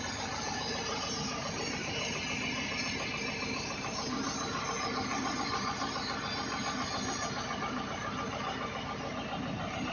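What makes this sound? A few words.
backhoe engine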